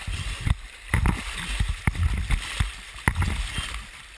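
River rapids sloshing and splashing over a camera riding at the water surface. Waves slap and gurgle against it in irregular heavy thumps over a steady rush of whitewater.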